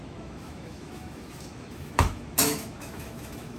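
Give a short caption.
Clatter of sandwich making at a stainless-steel prep counter: several sharp knocks.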